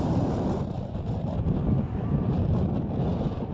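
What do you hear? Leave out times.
Wind rumbling steadily on the microphone, mixed with the noise of cars and a pickup truck driving past close by.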